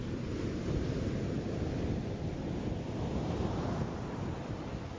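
Small waves washing at the water's edge, with wind rumbling on the microphone.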